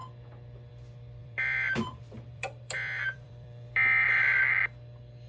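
Emergency Alert System SAME data bursts over NOAA Weather Radio, starting about one and a half seconds in: three short bursts of data tones, each lasting about a second, with a few sharp clicks between the first two. They are the end-of-message code closing the severe thunderstorm warning, heard over a steady low hum from the receiver.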